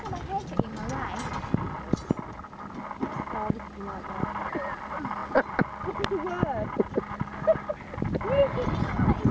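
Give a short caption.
Tent poles knocking and clacking irregularly as they are handled and bent into place, with voices in the background.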